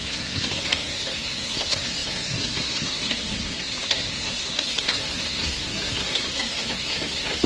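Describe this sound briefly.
Steady rain falling, with thunder.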